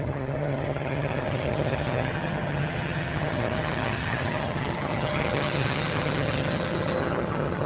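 Chevrolet Impala SS driving by: a low engine hum swells about two seconds in as the car approaches, and again near the end as it passes, over steady tyre and road noise.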